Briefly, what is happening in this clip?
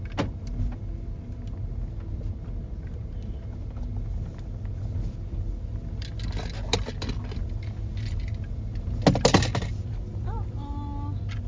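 Steady low road and engine rumble inside a moving car's cabin, heard from the back seat, with a few short rattles and knocks.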